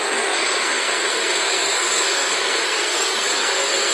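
N700-series Shinkansen train running past, a steady rush of wheel and running noise with a faint high-pitched whine on top.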